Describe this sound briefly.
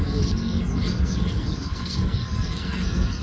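Outdoor ambience: a steady low rumble with small birds chirping.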